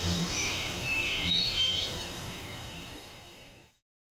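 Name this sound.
songbird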